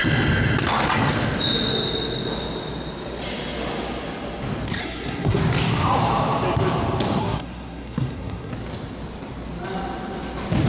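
A football being kicked and thudding on a hard sports-hall floor during indoor five-a-side, with sharp kicks about five and six and a half seconds in, over players' shouts in the echoing hall.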